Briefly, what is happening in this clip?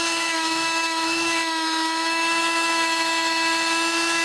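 Milwaukee cordless compact router running at high speed with a steady whine, flush-trimming the overhanging PVC edge trim.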